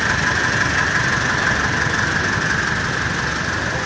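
Diesel-sounding engine of a Mahindra Scorpio SUV idling steadily, with a low rumble and a light knocking.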